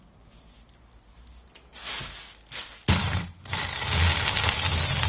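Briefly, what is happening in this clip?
Power drill running in bursts as an extended Forstner bit bores through the corroded battery remains packed inside an old Maglite's aluminium barrel, with short pauses and a few knocks between the runs.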